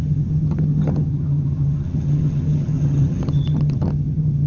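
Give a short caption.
Steel roller coaster car rumbling along its track, heard from a camera riding on the car, with scattered rattles and knocks.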